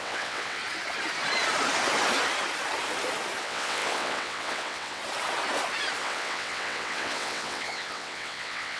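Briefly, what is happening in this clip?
Small sea waves washing onto a beach.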